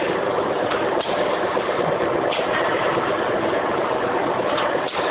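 Semi-automatic chips pouch packing machine running: a steady mechanical hum with a few sharp clicks spaced a second or more apart.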